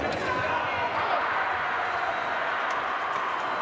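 Voices carrying in a large fencing hall, with sharp taps and thuds of the foil fencers' feet on the piste as the bout resumes and they attack. A faint steady high tone runs underneath.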